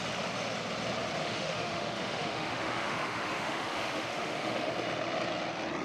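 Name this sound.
military vehicle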